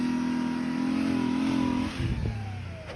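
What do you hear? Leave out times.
Ford Explorer's engine revving hard and held at high revs under heavy load as the SUV claws up a steep, rutted dirt climb.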